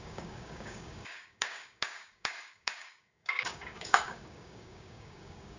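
Four sharp clicks about evenly spaced, then a quick cluster of clicks with the loudest near the end, from a hand tool being worked on a cable end; the background hiss cuts out completely between the first clicks.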